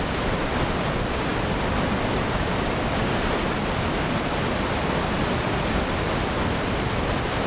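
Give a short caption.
Steady rushing of the James River's whitewater rapids.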